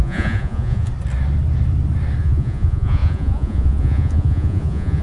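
Wind rushing over the camera microphone on a moving road bike, a steady low rumble with faint traffic behind it.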